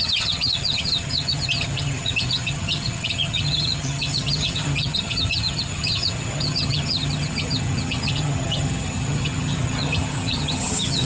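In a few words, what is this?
chicks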